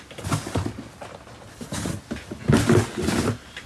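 Handling noise of shoes being moved around: a few short rustles and soft knocks, the loudest about two and a half seconds in.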